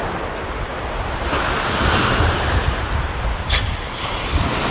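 Small waves breaking and washing up a sandy beach, with wind buffeting the microphone as a low rumble. A wave swells up in a hiss about one and a half seconds in, and a single brief click sounds near the end.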